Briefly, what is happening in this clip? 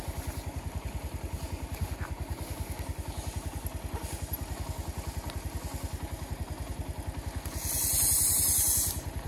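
Suzuki GS150 motorcycle's single-cylinder four-stroke engine running steadily with a quick, even firing beat.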